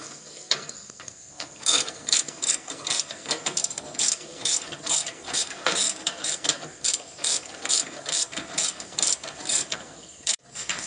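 Hand ratchet wrench clicking in a steady run, about three clicks a second, as it drives a bolt on the fuel tank's mounting. Starts about one and a half seconds in and cuts off suddenly near the end.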